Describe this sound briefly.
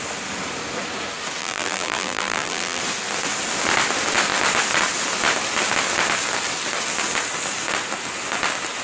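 Bright Star 2452 Wizards Wands hand-held firework fountain burning. It starts with a softer hiss as it catches.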